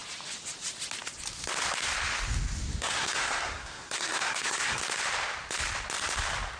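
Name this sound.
firecracker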